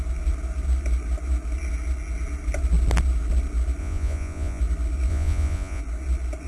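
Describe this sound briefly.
Steady low rumble of wind and road noise on a camera mounted on a racing bicycle in motion, with a few sharp knocks.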